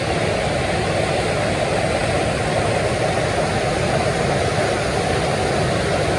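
Diesel railcar (first-generation DMU) engine idling, a steady, unchanging sound.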